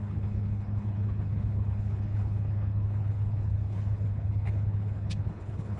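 An engine running steadily with a low, even hum, easing off about five and a half seconds in.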